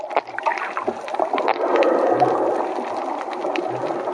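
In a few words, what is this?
underwater water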